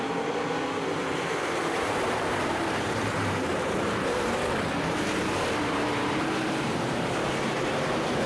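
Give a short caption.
Several dirt-track Hobby stock car engines running together at racing speed, their pitches rising and falling as the pack circles the oval. One surge, late on, is louder than the rest as cars pass close.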